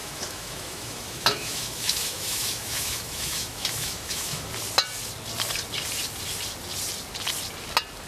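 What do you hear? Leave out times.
Mantis shrimp sizzling as they stir-fry in a wok.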